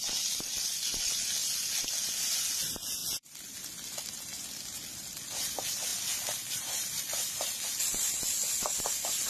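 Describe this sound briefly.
Curry spice paste sizzling hard in hot oil in a metal pan.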